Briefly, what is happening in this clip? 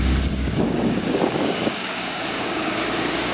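Fendt Vario tractor's diesel engine running under load while ploughing, with the rush of the working machine.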